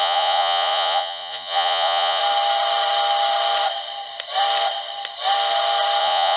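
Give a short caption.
The sound system of a Lionel HO scale Nickel Plate Road 765 Berkshire model locomotive playing a recorded steam whistle: four blasts of a steady chord, long, long, short, long, the grade-crossing whistle signal.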